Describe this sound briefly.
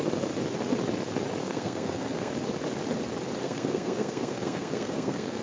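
Steady rain on a car window: an even, unbroken hiss with a low rumble beneath it.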